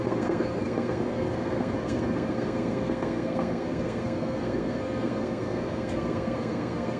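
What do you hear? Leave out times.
Cuisinart DCC-450BK drip coffee maker brewing: its heated water bubbling steadily through the machine, with a steady hum beneath.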